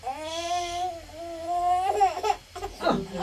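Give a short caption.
A baby babbling: a run of high-pitched drawn-out vocal sounds.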